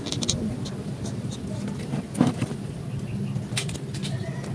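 Small knife cutting and scraping at the fibrous husk at the base of a coconut seedling: scattered sharp clicks and scrapes, a few close together at the start, then single ones about two and a half and four seconds in.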